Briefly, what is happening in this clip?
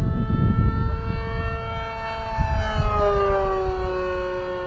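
Electric motor and propeller of an E-flite Scimitar RC model plane whining in flight.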